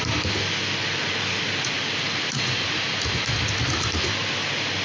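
Computer keyboard typing: scattered keystrokes, a few near the start, one about two and a half seconds in and a short run a second later, over a steady faint hiss.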